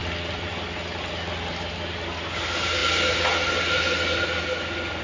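Water poured from a plastic bottle into a hot pan of chicken curry, hissing and sizzling from about halfway through, over a steady low hum.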